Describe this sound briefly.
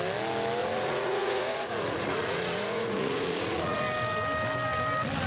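Several demolition derby trucks' engines revving, their pitch rising and falling as they push and spin their wheels.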